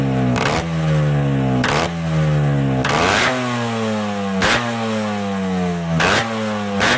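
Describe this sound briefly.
Yamaha RX two-stroke single-cylinder engine idling through an S.U.R aftermarket silencer.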